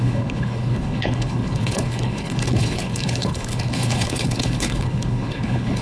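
Scattered small clicks and taps from a statue's miniature throne being handled and fitted onto its round base, with light rustling; the sharpest click comes about a second in, and the ticks cluster a little past the middle.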